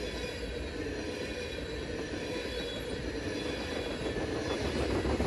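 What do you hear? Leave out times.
Freight train of tank cars rolling past at about 40 mph. Steel wheels clack rhythmically on the rails, with some thin high wheel squeal.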